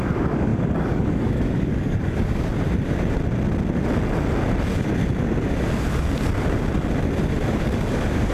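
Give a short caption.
Freefall wind rushing over the microphone in a steady, loud rush.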